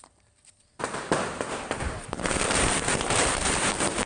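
A chain of firecrackers going off on the ground. After about a second of near quiet, a dense, rapid run of sharp bangs starts suddenly and keeps on without a break.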